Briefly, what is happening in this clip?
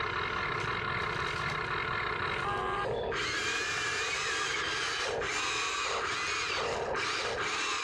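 Huina RC excavator's electric motors whining as the arm, bucket and tracks work.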